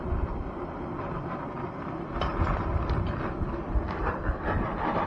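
Handheld gas torch on a fuel canister burning with a steady rushing flame noise, with a few light clicks over it.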